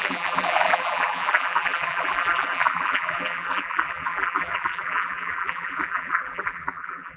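Audience applauding, a dense patter of many hands clapping that dies away near the end. The sound is thin and narrow, as heard through a worn VHS tape recording.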